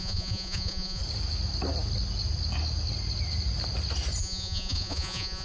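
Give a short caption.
Insects, crickets or cicadas, keep up a steady high-pitched, finely pulsing drone over a low rumble.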